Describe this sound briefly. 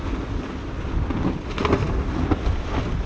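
Wind buffeting the microphone aboard a sailboat under way, over the rush of water along the hull, with a few short knocks.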